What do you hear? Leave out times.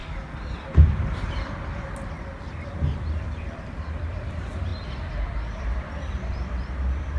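Parrots in the tree giving short, high calls.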